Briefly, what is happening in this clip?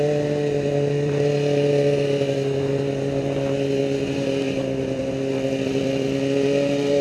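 Snowmobile engine running under way.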